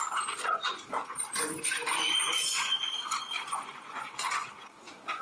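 Row of metal Tibetan prayer wheels being spun by hand, the cylinders rattling and clicking on their spindles, with a brief high whine a little past two seconds in.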